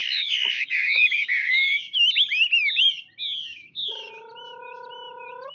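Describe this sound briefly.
Chinese hwamei singing.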